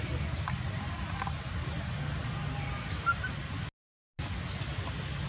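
Outdoor background sound: a steady low rumble with a short high chirp heard twice, a few seconds apart. The sound cuts out completely for about half a second about two-thirds of the way through.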